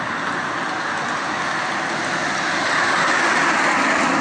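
Street traffic noise: a car passing close by, its tyre and engine noise swelling to a peak near the end, then cut off suddenly.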